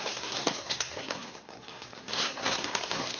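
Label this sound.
wrapping paper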